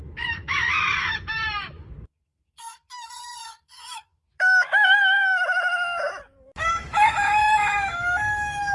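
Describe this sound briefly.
Roosters of different heritage breeds crowing one after another, about a dozen crows in a row.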